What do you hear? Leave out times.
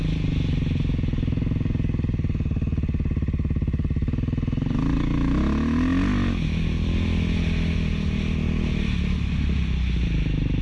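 Beta 500 dual-sport motorcycle's single-cylinder four-stroke engine, breathing through an FMF 4.1 muffler, running under way on a dirt road.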